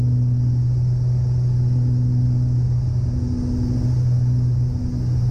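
Steady low drone of a light aircraft's piston engine and propeller on final approach, picked up through the cockpit intercom's audio jack, with a fainter tone above it that fades in and out.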